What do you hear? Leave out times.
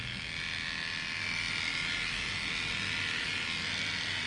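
Cordless electric pet clipper running with a steady buzz as it shaves a dog's coat short.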